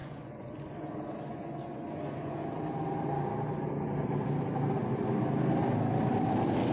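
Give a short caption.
Go-kart engines running and growing steadily louder as the karts approach along the track.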